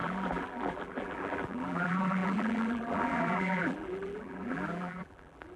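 A herd of cattle on the move, many animals mooing at once in overlapping calls. The calls thin out briefly about five seconds in.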